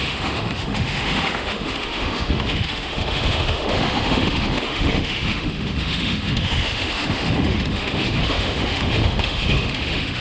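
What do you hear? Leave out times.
Mountain bike descending a dry leaf-covered dirt trail at speed: steady wind rush on the action camera's microphone, mixed with the rolling noise of the tyres over leaves and dirt and short jolts from bumps in the trail.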